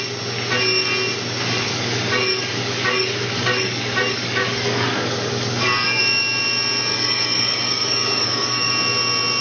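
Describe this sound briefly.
CNC vertical mill's end mill cutting a metal deck-cleat blank under flood coolant.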